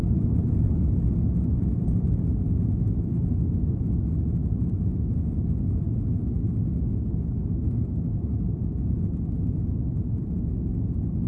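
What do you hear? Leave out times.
Airbus A330's jet engines spooling up to takeoff thrust, heard from inside the cabin behind the wing.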